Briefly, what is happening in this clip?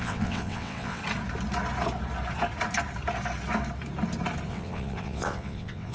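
Water sloshing and splashing in a plastic drum as a hand gropes for crabs, with scattered sharp knocks and clicks against the plastic.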